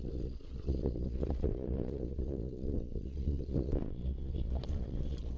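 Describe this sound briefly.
YT Jeffsy aluminium 29er mountain bike descending a steep, rough trail, heard from the rider's own camera: a dense low rumble of tyres over the ground with frequent sharp clicks and knocks from the bike.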